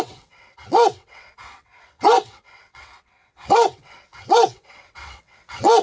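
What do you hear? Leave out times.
Dog barking repeatedly and loudly.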